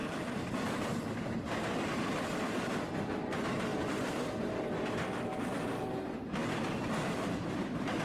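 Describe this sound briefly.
Double-stack intermodal container train rolling past, its wheels clicking steadily over the rail joints. A locomotive horn blows over it.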